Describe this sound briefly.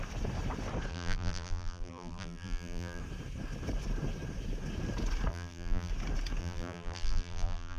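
Mountain bike ridden fast down dirt singletrack, heard from a camera on the rider: wind rushing over the microphone, tyres rolling on dirt and leaf litter, and the bike rattling over bumps.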